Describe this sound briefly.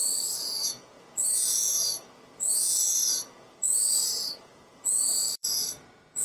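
Tool and cutter grinder's wheel grinding relief on a drill bit turning in a cam relieving fixture.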